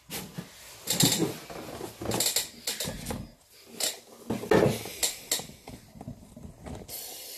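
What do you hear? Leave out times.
A cardboard shoebox and a pair of sneakers being handled and set down on the floor: scattered rustles and taps.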